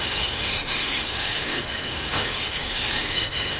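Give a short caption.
Steel edge of a large Master Kuo G-5 3XL fish knife scraping over a wet 400-grit Chosera water stone in repeated rocking, U-shaped sharpening strokes: a quiet, steady rasping.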